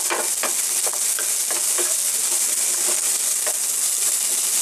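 Sliced onion, green chilli, garlic and ginger sizzling in hot oil in a non-stick pan, with a steady hiss, while a wooden spatula stirs and tosses them, scraping and tapping the pan at irregular moments.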